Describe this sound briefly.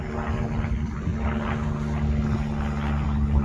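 Airplane flying overhead: a steady, low engine drone.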